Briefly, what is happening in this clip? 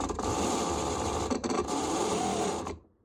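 Sewing machine motor switched on at low speed, turning its pulley inside the clamped wooden arm of a prony brake dyno.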